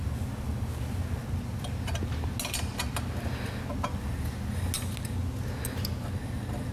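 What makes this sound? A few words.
hand tool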